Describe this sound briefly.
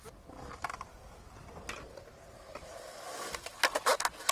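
Skateboard wheels rolling with a steady rumble, broken by sharp wooden clacks of the board.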